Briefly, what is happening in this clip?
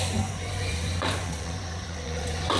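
Timberjack harvester's diesel engine running steadily while the harvester head's chain saw cuts through logs in several short bursts, with knocks and clunks from the head handling the logs in between.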